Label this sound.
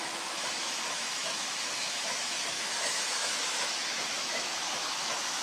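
steam train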